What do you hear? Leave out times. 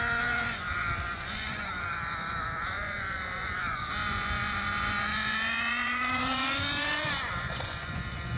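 Small two-stroke nitro glow engine of a Thunder Tiger Tomahawk 1/10 on-road RC car, buzzing as it revs up and down with the car's runs.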